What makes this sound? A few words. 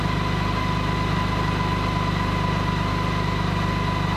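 motorcycle engine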